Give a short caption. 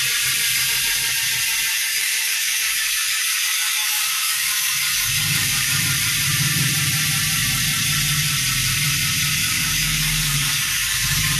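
Freehub of a carbon road bike's rear wheel buzzing steadily as the wheel coasts on a workstand, the fast clicking of the pawls slowly winding down as the wheel loses speed.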